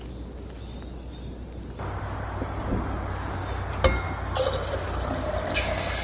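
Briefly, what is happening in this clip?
Coffee poured from a stainless French press into an insulated tumbler.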